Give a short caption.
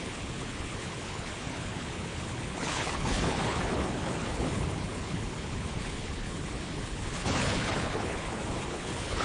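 Thunderstorm over the sea.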